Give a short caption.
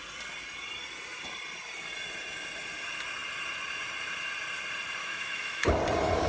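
Eastman Kahuna gas wok burner.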